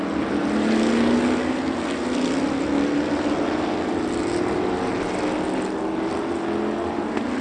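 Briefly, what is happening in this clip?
Several Can-Am race cars, mostly big Chevrolet V8s, accelerating past one after another. The engine pitch climbs and drops back at each upshift, over and over.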